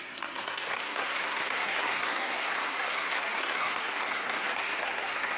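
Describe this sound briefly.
Spectators applauding.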